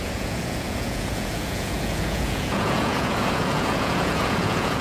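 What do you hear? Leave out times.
Steady rush of a city stream in flood, fast rain-swollen water running high between its banks and over a weir. The noise changes abruptly a few times.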